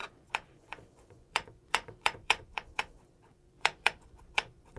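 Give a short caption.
A kitchen knife chopping soft avocado.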